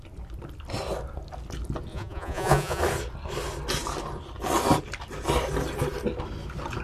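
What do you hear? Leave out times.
Mukbang eating sounds: slurping and sipping pollack stew broth, chewing, and utensils clicking against bowls and a stainless pot, in irregular short bursts with occasional sharp clicks.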